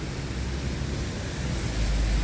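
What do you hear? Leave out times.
Street traffic noise: a steady hiss of vehicles on a wet road.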